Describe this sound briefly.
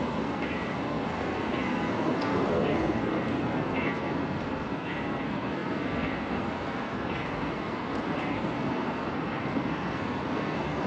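Steady city street traffic and construction-site noise.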